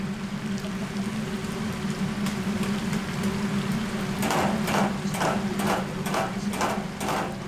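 Chicken deep-frying in a large round pot of hot oil: a steady sizzle over a low hum. From about halfway through comes a quick run of about eight metal knocks as the wire skimmer is worked against the fryer while lifting the chicken out.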